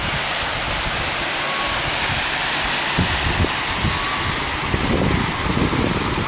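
Wind buffeting the microphone in irregular low rumbling gusts, stronger in the second half, over a steady hiss of ocean surf.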